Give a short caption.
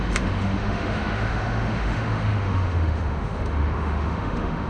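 Steady low rumble of road traffic.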